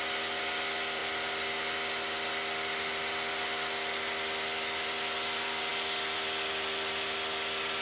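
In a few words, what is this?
rotary hammer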